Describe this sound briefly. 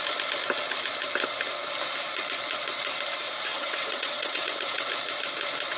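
Small pocket-knife blade chopping garlic cloves on a plastic cutting board.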